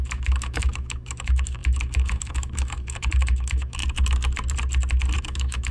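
Rapid, irregular light clicking, several clicks a second, over a faint low rumble.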